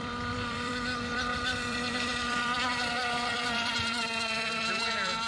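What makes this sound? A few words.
RC boat engine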